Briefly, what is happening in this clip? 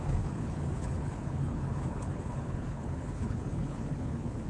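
Car cabin noise while driving: a steady low rumble of engine and tyres on the road.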